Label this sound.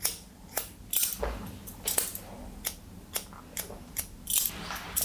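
scissors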